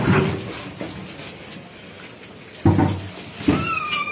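Persian kitten giving one short, high mew that slides down in pitch near the end, with a brief lower sound a second before it.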